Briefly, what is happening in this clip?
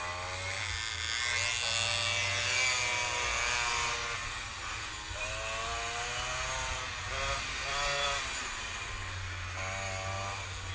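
Tomos Automatic mopeds' small two-stroke engines revving up and down over and over, heard from on board over a steady low rumble.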